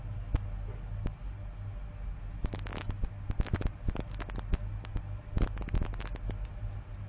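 Alligator-clip test leads and cables being handled against a phone's plastic back and battery contacts: scattered clicks and taps, bunched about two and a half, three and a half and five and a half seconds in, over a steady low hum.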